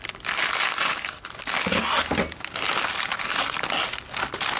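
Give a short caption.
Plastic wrapping of a Nongshim instant-noodle packet and its seasoning sachets crinkling and tearing as they are opened and handled, in irregular crackles with some quieter stretches.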